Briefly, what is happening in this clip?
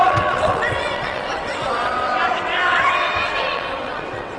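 Voices calling and shouting in an indoor arena during a judo bout.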